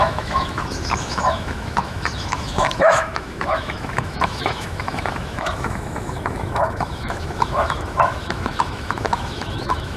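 A horse cantering on a sand arena, its hoofbeats heard as faint, irregular soft ticks, with a single short shout of "hey" urging it on about two and a half seconds in.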